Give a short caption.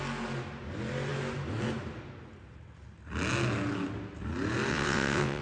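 Monster truck's supercharged V8 engine revving hard again and again, its pitch climbing and falling with each burst of throttle.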